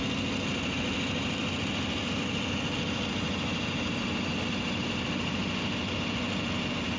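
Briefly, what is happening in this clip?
Large Kirloskar industrial compressor running: a steady, loud machine drone with a constant high whine over it.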